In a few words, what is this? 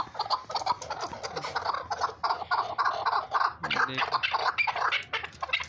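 chukar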